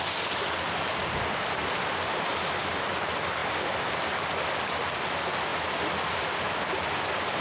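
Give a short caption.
Rushing water of a stream.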